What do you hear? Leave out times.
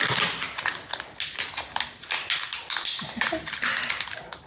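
A small plastic packet holding a sterile piercing earring, handled and worked open by fingers: a quick, irregular run of small crinkles and clicks.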